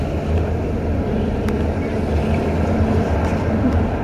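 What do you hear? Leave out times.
Car engine and road noise heard from inside the cabin while driving through city traffic.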